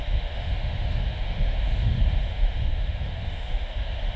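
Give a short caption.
Jet airliner engine noise from a Super Air Jet Airbus A320 rolling along the runway after landing: a steady hiss over a low rumble.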